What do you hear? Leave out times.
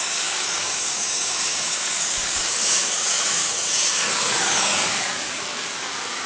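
Gas torch flame hissing steadily while it heats a crankshaft.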